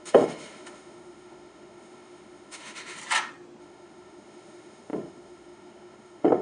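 Measuring spoon scooping sugar from a canister and tipping it into a mixing bowl of flour: a sharp knock about half a second in, a short scraping scoop midway, and two lighter knocks later, over a faint steady hum.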